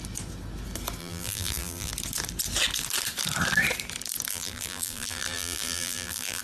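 Foil trading-card pack being crinkled and torn at by hand, quick irregular crackles that start about a second in and grow busier. The sealed wrapper is resisting being opened.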